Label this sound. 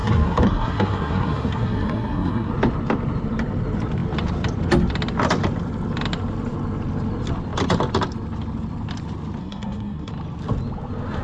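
boat motor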